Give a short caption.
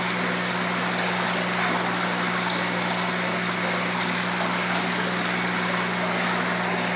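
Steady trickle of water running into an indoor koi pond over a constant low hum.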